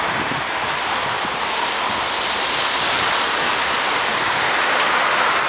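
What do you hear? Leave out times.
Gotha articulated tram rolling along street track toward the listener, a steady rushing noise of wheels on rails that slowly grows louder as it approaches.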